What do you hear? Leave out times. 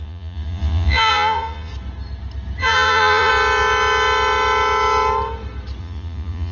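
EMD SD40-2 diesel locomotives blowing the horn for a road crossing: a few short blasts.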